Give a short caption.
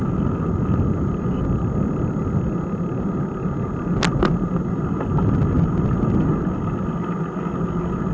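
Steady low rumble of wind buffeting and tyre noise on the microphone of a bike-mounted action camera while cycling on asphalt.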